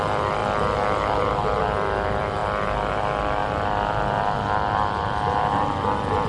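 Battery-powered cordless pressure washer running steadily, its small motor and pump giving an even drone as it sprays soapy water.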